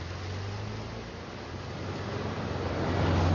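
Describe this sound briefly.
Car engine running with a steady rushing, wind-like noise.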